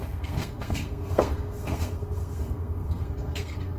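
Cardboard shipping box being handled and its packing tape cut open with a small hand cutter: rustling and scraping of cardboard and tape, with a few sharp clicks, the loudest about a second in.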